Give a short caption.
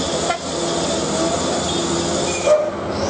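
Heavy diesel trucks and other traffic running slowly around a steep hairpin bend, a steady engine drone.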